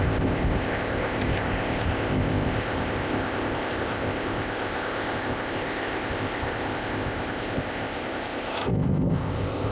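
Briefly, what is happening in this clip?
Steady wind noise on the microphone mixed with surf breaking on the beach.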